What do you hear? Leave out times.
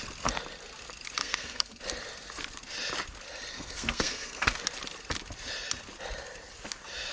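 Full-suspension 29er mountain bike (a Giant Reign Advanced Pro 29) riding down a rough dirt and rock trail: tyres running over dirt and stones with a constant rattle and frequent sharp knocks from the bike, louder in bursts over rougher ground.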